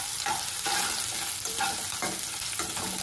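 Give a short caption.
Hot oil sizzling as green chillies, ginger paste and crushed cumin, coriander and fennel seeds fry in a granite-coated kadai, the tempering for a samosa filling.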